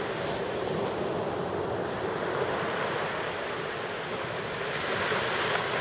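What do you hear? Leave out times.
Ocean surf breaking and washing up the shore.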